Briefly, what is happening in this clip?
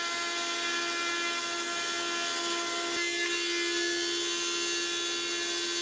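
Thickness planer running steadily.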